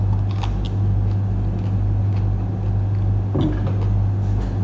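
A steady low hum with a few short crisp clicks, from a raw green onion being bitten and chewed and a spoon on a plate.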